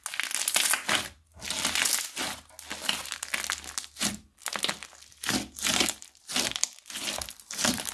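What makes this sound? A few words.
slime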